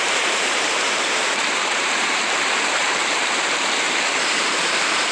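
Mountain creek rushing over rocks and small cascades, a steady rush of water.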